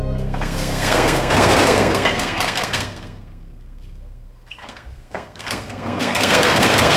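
Sectional garage door rolling along its metal tracks, hand-pulled, in two long runs of two to three seconds each.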